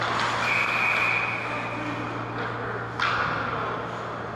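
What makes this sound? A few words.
whistle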